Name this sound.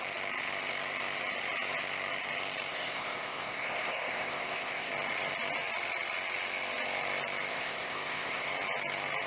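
air compressor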